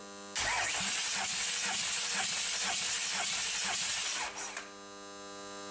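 Audi 3.0 TDI V6 diesel (CGQB) cranked over by its starter for about four seconds, stopping suddenly without the engine running. This is a compression test of cylinder one, which reaches a healthy 26 kg/cm². A steady electrical hum is heard before and after the cranking.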